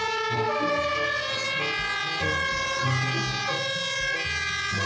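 Two-tone sirens of German fire engines, more than one sounding at once, their alternating tones overlapping continuously.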